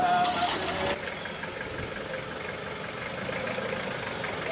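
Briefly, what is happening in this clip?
Mitsubishi ambulance van's engine running at low speed as it moves off.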